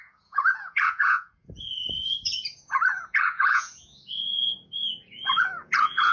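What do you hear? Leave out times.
White-rumped shama (murai batu) singing: a varied string of short phrases of clear whistles and quick runs of repeated notes, separated by brief pauses.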